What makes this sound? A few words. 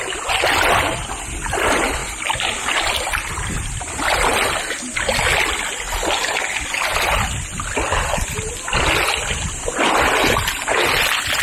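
footsteps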